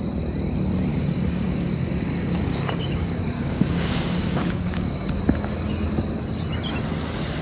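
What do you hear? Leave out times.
Insects calling.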